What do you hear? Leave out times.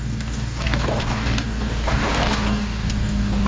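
Paddling an inflatable kayak on a shallow river: water splashing and trickling off the paddle and around the hull in small irregular splashes, over a steady low hum.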